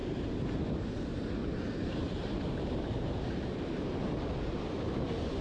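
Surf breaking on the shore close by, with wind buffeting the microphone: a steady, even rush of noise.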